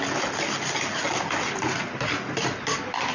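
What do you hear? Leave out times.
Chocolate cake batter being stirred in a plastic mixing bowl: a utensil scraping and clicking against the bowl.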